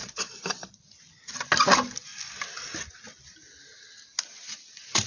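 Footsteps crunching and rustling on dry leaves and twigs, in irregular crackles, with one louder rustling crunch about two seconds in.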